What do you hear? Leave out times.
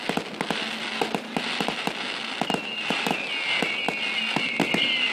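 Aerial fireworks going off: a run of sharp bangs and crackling pops over a hiss.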